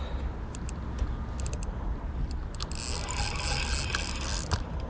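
Spinning reel being cranked while fighting a hooked carp, its gears and pawl ticking and clicking, with a longer hissing stretch of reel noise about three seconds in. A steady low rumble runs underneath.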